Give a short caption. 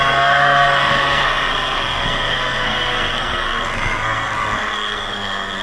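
Small 52cc big-bore two-stroke scooter engine under way.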